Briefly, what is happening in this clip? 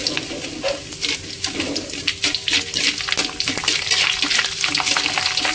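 Whole peppercorns and coriander seeds sizzling and crackling in hot oil in a wok, pushed around with a metal spatula.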